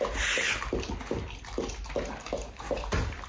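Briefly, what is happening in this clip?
Chocolate Labrador licking yogurt out of a small plastic cup: a quick run of short, wet licks and laps.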